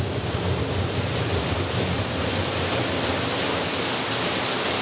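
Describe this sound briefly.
Steady rushing of wind and water aboard a moving boat.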